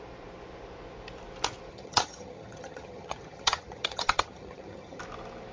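Lego plastic pieces clicking and snapping as a hinged section of a Lego truck is worked closed. The clicks are scattered and sharp, the loudest about two seconds in, with a quick run of them around four seconds.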